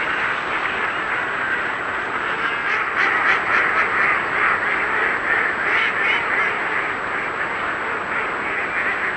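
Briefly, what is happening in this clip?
A large flock of ducks calling together in a continuous chatter of quacks.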